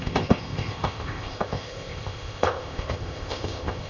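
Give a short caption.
Passenger train coaches running on the rails, a steady low rumble of the wheels with irregular clicks and knocks over the track, heard from the coach's open door.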